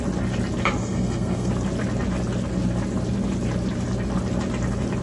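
Chicken wings simmering in a soy-sauce adobo braise in a pan, bubbling quietly while a wooden spatula stirs them, with one light knock about a second in. A steady low hum runs underneath.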